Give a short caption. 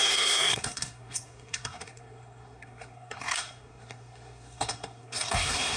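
Cordless brushless drill drilling a hole through the power steering control unit's mounting bracket: two runs of the motor's whine, the first spinning up in pitch and settling.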